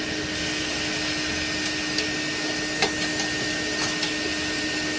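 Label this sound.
electric motor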